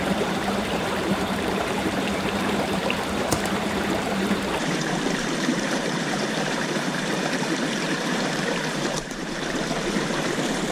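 Small rocky brook running over stones: a steady trickle and rush of water.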